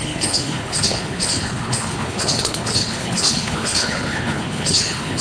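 High-pitched chirping from a small animal, short chirps repeating about twice a second, some in quick pairs, with a couple of faint sharp clicks near the middle.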